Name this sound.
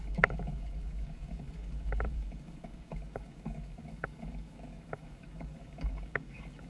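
outboard motor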